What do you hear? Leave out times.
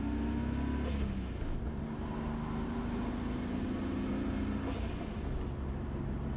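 Nissan R32 Skyline GTS-T's turbocharged RB20DET inline-six pulling through the gears, its pitch climbing and dropping at each of about five shifts. The new intake can be heard sucking air under load, and the blow-off valve lets go briefly each time the throttle is lifted.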